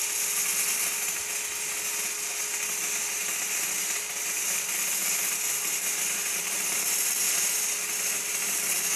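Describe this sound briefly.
Shielded metal arc welding with a 3/32-inch E6010 electrode at 80 A DCEP on mild steel plate: a steady, unbroken hiss and crackle of the arc. It is being held as a very short, tight arc, reading about 27 volts, the target voltage for 6010.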